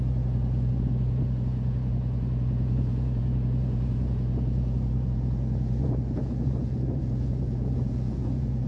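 Small boat's engine running steadily under way, a loud low drone with water rushing and splashing along the hull and wind on the microphone. It cuts off suddenly near the end.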